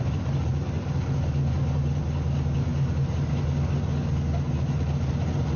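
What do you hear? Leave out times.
1971 Chevrolet Camaro pro street car's engine idling steadily.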